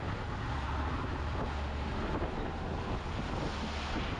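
Fishing boat under way at sea: its engine running as a steady low hum, with wind on the microphone and the rush of water and waves.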